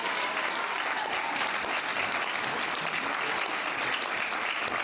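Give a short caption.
Dense, steady applause from a theatre audience, with the cast on stage clapping along, at a curtain call.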